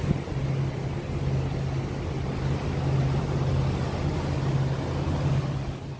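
Motorboat engine running steadily under way, a low even hum with water and wind noise over it, and a brief knock shortly after the start.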